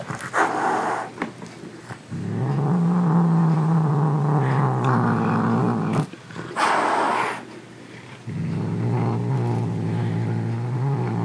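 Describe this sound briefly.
Domestic cat growling low and long as it guards a toy, in three drawn-out growls broken by short hisses.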